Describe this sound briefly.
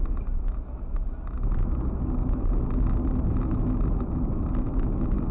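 Car driving at highway speed, recorded from the car itself: a loud, steady rumble of road, tyre and engine noise whose low drone shifts in character a few times.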